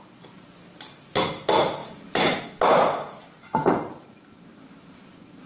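Hammer driving a nail into a wooden board: a light tap, then four ringing blows about half a second apart, then two quick lighter taps. A single loud thump near the end as a shoe comes down on the board.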